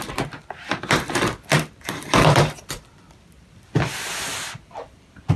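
A large taped cardboard parcel being handled on a wooden table: a run of sharp knocks and thumps, the loudest about two and a half seconds in, then a short steady scraping rasp about four seconds in.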